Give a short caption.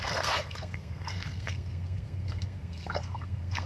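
Irregular splashes and sloshing of shallow muddy water as a woven bamboo plunge basket is pushed down into it and a person wades, over a steady low hum.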